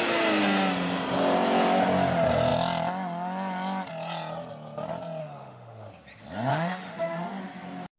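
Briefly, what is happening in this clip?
Rally car engines revving hard at full throttle as cars race past one after another, the pitch climbing and dropping again and again through gear changes and lifts.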